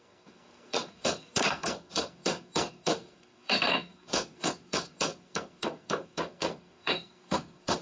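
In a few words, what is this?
hammer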